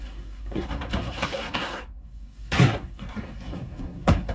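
Rummaging and handling of hard parts while fetching a spare hot-water circulating pump part: rustling and scraping, then a loud clatter a little before the three-second mark and a sharp knock near the end.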